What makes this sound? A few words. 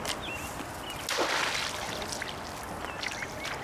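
wind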